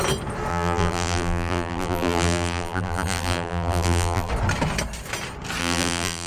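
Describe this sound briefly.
Steel tow chains and hooks clinking and rattling against the steel diamond-plate deck of a rollback tow truck bed as they are handled, over the steady low rumble of the truck's engine running.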